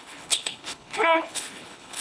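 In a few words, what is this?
baby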